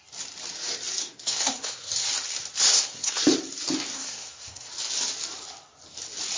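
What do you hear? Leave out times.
Plastic cling film crinkling and rustling as it is pulled off the roll and stretched over a plastic mixing bowl.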